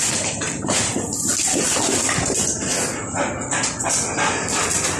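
Two pit bulls moving about and mounting on a concrete floor, with irregular short scuffling noises and small dog sounds.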